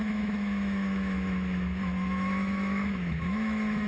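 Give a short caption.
Suzuki GSX-R 600's inline-four engine at racing revs, heard from on board. It climbs through the gears with short steps at each upshift.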